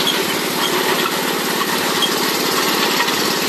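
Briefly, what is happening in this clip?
Small engine of a borehole-drilling setup running steadily at constant speed.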